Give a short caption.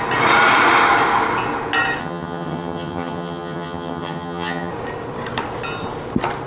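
Two dogs licking and gnawing frozen dog ice cream in stainless steel bowls, their tongues and teeth clinking and ticking irregularly against the metal.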